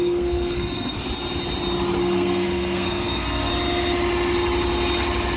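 Flatbed tow truck's engine running steadily, a continuous drone with a low rumble and a steady hum. A few light clicks come near the end.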